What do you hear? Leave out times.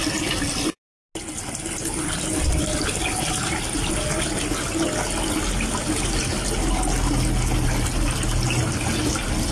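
Steady running, trickling water of a home aquarium.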